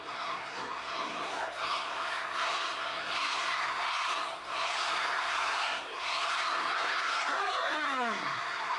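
A large crowd of elementary-school children cheering and shouting, swelling loudest in the middle, with a couple of long cries that slide steeply down in pitch near the end.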